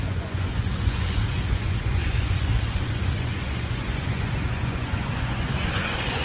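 Wind buffeting the moving camera's microphone as a low rumble over a steady hiss of rain and wheels on the wet path. The hiss grows brighter near the end.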